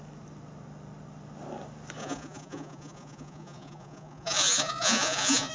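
A low steady hum at low level. About four and a half seconds in, a run of loud scraping and rustling handling noises starts and runs to the end.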